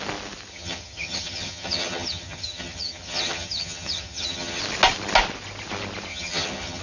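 A small bird chirping faintly in a run of short falling notes, then two sharp smacks about a third of a second apart a little past halfway, from a karate instructor's hands over a cloth-covered stack of roof tiles.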